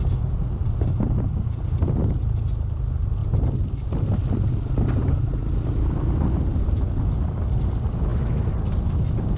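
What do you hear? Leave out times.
Vehicle driving along a rough laterite dirt track: a steady engine and road rumble, with scattered knocks from the bumpy surface.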